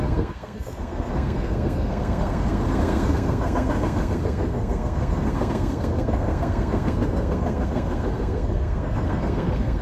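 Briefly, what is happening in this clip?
Norfolk Southern freight train's open-top high-side cars rolling past at speed, a steady heavy rumble of steel wheels on rail.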